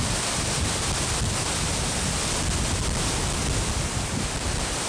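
Wind blowing and buffeting the microphone: a steady hiss with an uneven low rumble.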